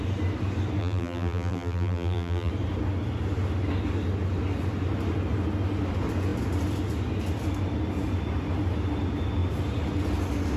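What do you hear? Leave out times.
MTR M-train electric multiple unit running between stations, heard from inside the passenger car: a steady, loud low rumble of wheels, running gear and traction motors.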